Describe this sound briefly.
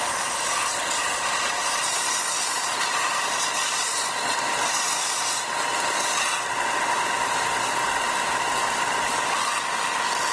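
Belt sander running with a wooden lure body pressed against the moving abrasive belt: a steady grinding hiss with a constant whine, as the wooden tail end and the dowel glued into it are sanded down to final shape.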